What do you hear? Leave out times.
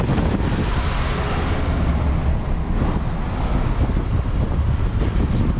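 Strong wind buffeting the microphone of a moving car, over a steady low engine and road rumble.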